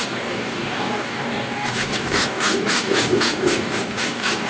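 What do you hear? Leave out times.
Raw potato being grated on a metal hand grater.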